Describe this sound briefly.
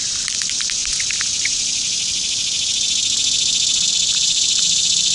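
Digging in dry, stony hillside soil with a mattock and by hand.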